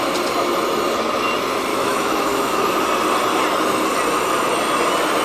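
Steady whine and hum of radio-controlled model construction machines at work: the electric drive of a model tipper truck and a model excavator, with a faint rising and falling tone partway through.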